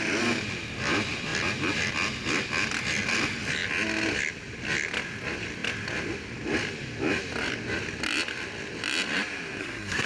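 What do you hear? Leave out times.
A row of motocross dirt bikes idling and revving together on the starting line, with many engine notes rising and falling as riders blip their throttles before the gate drops.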